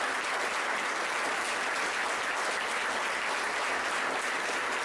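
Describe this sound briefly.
A roomful of people applauding, steady and unbroken clapping.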